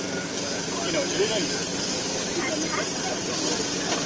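Off-road vehicle's engine running steadily at low revs, with faint voices in the background.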